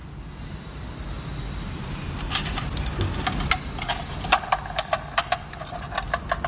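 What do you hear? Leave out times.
Steel diesel-injector parts clinking against a stainless steel parts tray.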